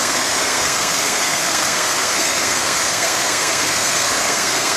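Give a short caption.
Muddy floodwater rushing down a rocky dirt channel, a steady, full roar of runoff from heavy rain.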